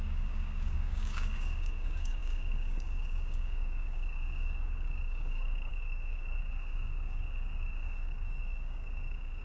Rheinufer, Köln, Deutschland - Italian tree crickets, ship drone
Weinhähnchen (Italian tree cricket, Oecanthus pellucens) near river Rhein, Köln, very deep drone of a ship passing by
(Sony PCM D50)
Nordrhein-Westfalen, Deutschland, 31 July, 23:15